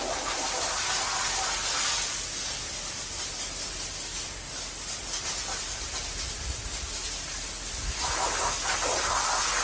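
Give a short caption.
Pressure washer jet spraying water onto a soaked rug and tiled floor: a steady hiss with splashing that comes and goes.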